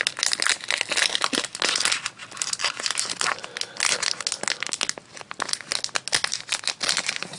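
Foil booster-pack wrapper of a Pokémon trading card pack crinkling and tearing as it is worked open by hand, a dense run of sharp crackles.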